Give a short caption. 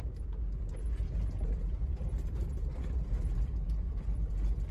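Inside the cab of a 2018 Toyota 4Runner TRD Off-Road driving a rough dirt road: a loud low rumble of tyres and road noise, with knocks and rattles from the bumpy track.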